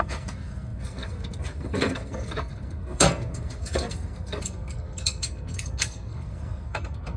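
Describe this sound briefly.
Scattered metal clinks, clicks and knocks of tools and parts being handled at a car's bare wheel hub and wire-wheel adapter.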